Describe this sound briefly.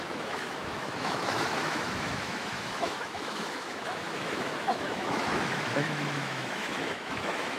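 Sea waves washing and lapping, with wind blowing across the microphone.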